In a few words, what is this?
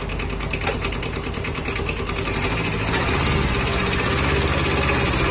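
tractor engine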